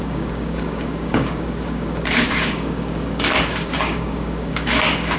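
Knife cutting through a sweet onion on a wooden cutting board: a handful of irregular slicing knocks and crunches of the blade reaching the board.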